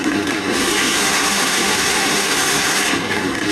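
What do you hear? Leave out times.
Wood lathe running with a steady motor hum while a hand-held turning tool cuts a spinning oak handle blank, making a continuous scraping, rasping sound as shavings come off.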